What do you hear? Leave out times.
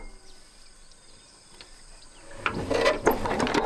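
Metal clicking and clanking of a spanner working the fuel-injection line nut at the injector of a small single-cylinder diesel engine, with several louder bursts of clanks.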